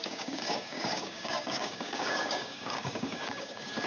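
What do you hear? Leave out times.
Foam floor padding being torn and scraped off a van's bare metal floor by hand.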